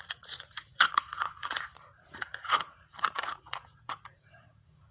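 Plastic toy food and toy dishes clicking and clattering as they are handled, in a string of irregular light knocks that die away near the end.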